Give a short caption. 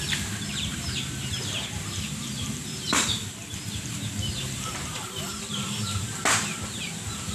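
Chicks peeping: a steady stream of short, high, falling peeps over a low hum.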